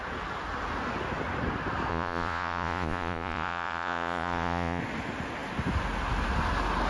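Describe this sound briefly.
Road traffic passing close by: cars and vans drive past one after another.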